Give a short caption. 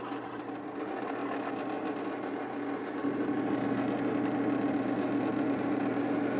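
Drill press running steadily as its bit cuts through stacked quarter-inch steel plates.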